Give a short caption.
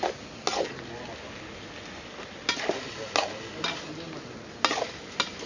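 Metal spatula scraping and clinking against a metal kadai as mutton pieces, onions and green chillies are stirred in hot sesame oil, over a steady sizzle of frying. The strokes come irregularly, about a dozen in all, a few of them ringing briefly.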